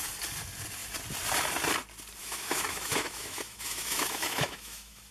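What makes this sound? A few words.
plastic bag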